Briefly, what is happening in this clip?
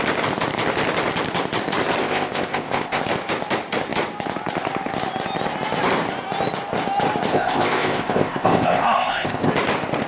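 Many automatic rifles fired into the air in celebration.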